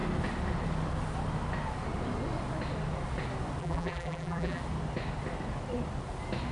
the wind, Traffic Sound, Tourists
Zoom H2n MS +XY